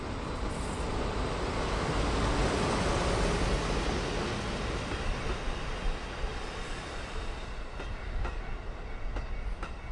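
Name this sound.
train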